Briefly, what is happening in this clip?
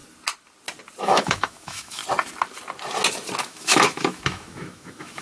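Irregular clicks, knocks and scrapes of a hard plastic tool housing being handled, as the Ryobi P737 inflator's two yellow plastic shell halves are fitted back together around the motor and pump.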